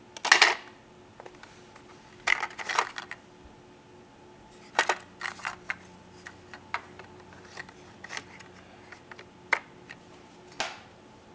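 Plastic clicks and clacks of a portable cassette recorder being handled: its keys pressed and a cassette taken out of the tape compartment. The sharp clicks come in small clusters every couple of seconds, with lighter ticks between.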